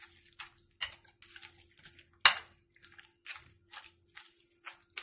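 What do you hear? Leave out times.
Metal potato masher pressing boiled potatoes and milk in a glass bowl: irregular wet squelches and clinks against the bowl.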